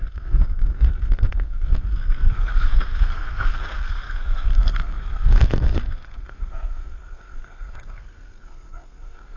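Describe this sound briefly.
Lake water splashing and churning around a dog as she wades and swims, picked up by a GoPro in its housing on her back.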